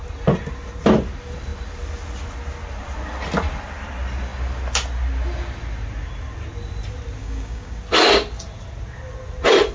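Scattered clicks and knocks of a Smart car clutch actuator being handled and taken apart on a workbench, with a louder, brief knock about eight seconds in.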